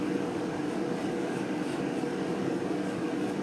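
Shop heater running with a steady drone.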